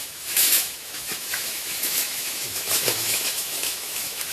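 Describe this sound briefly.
Irregular rustling and scuffing footsteps moving through vegetation, with short crackles scattered unevenly.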